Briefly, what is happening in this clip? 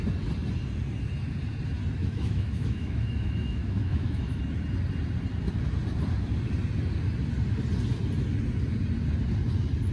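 Double-stack intermodal freight train's loaded well cars rolling past close by: a loud, steady rumble of steel wheels on the rails.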